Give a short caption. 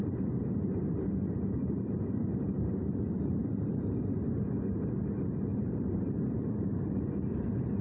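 Cabin noise of a jet airliner in flight heard at a window seat: a steady low rumble of engine and airflow with a constant low hum.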